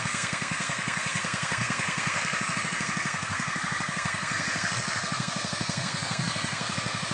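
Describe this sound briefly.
Small engine running steadily, driving a fish-feed pellet machine.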